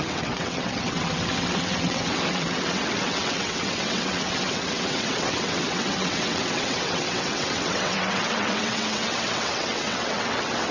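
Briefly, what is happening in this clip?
DJI Mavic 2 Zoom quadcopter's electric motors and propellers whirring, heard from directly beneath the rotors: a loud, steady hum under heavy hiss.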